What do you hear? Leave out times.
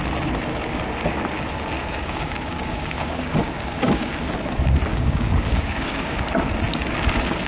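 Electric wheelchair driving uphill: a steady motor hum and faint whine under tyre rolling noise, with scattered sharp knocks as it rolls over bumps in the path.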